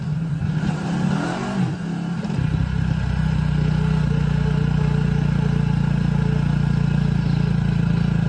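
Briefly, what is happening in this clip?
Motorcycle engine pulling away.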